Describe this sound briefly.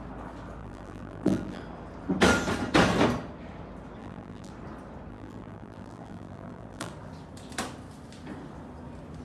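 Irregular loud metal clanks and bangs, about a dozen, several in quick pairs, from heavy steel beams and rigging being worked, with voices of workers in between.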